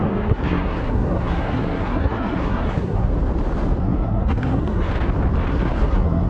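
Wind buffeting the camera microphone at skiing speed, with the steady hiss and scrape of skis running over groomed corduroy snow.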